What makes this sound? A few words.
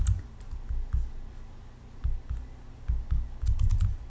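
keyboard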